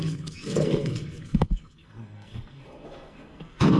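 Work noise at the front of a tractor engine during a water pump change: a low rumbling at first, a sharp metal knock about one and a half seconds in, and a louder thump near the end.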